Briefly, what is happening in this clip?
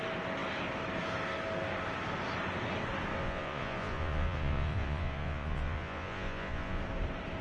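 Airbus A340-600's four Rolls-Royce Trent 500 turbofans at taxi power: a steady jet whine with several held tones over a rushing hum.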